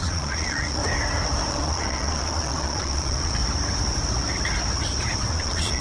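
Insects trilling steadily in one high, even tone, over a low rumble of wind and handling on the phone's microphone.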